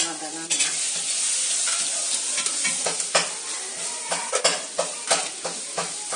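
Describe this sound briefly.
A metal spoon clinking and scraping against steel pots as food is ladled out, in many irregular sharp clicks over a steady hiss.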